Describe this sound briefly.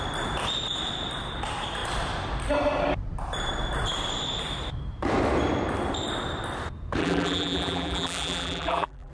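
Table tennis rallies: the ball repeatedly clicking off the paddles and the table, in a reverberant hall with indistinct voices throughout.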